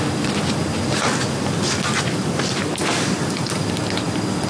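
A few short clicks and taps from the clear plastic ankle strap and metal buckle of a platform high-heel shoe being handled, over a low steady room hum.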